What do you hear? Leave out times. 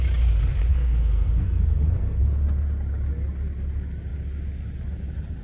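Low rumble of a safari vehicle's engine running, swelling louder and softer several times.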